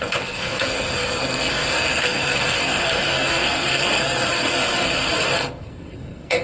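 Cordless drill boring a small oiled pilot hole, about 1/8 inch, into a steel trailer frame. After a few clicks it runs steadily for about five seconds and stops abruptly about five and a half seconds in, followed by one sharp click near the end.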